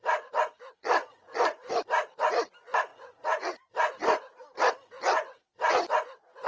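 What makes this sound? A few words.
dog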